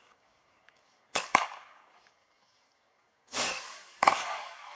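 PCP air rifle shots: two sharp cracks close together about one and a half seconds in, then two more, the first about three and a half seconds in and the second just over half a second after it.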